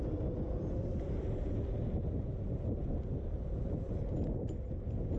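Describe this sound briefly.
Electric scooter hub motor whining while riding, its pitch rising and falling with speed, over a steady low rumble of wind and road noise.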